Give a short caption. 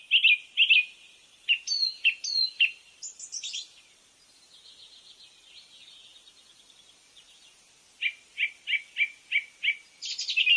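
Forest birds singing and calling: phrases of quick, high repeated notes and short whistles, several phrases in a row with pauses between them. A fainter buzzy trill fills some of the gaps.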